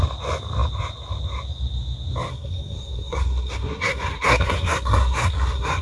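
Bully-breed dog panting rapidly, about three or four quick breaths a second.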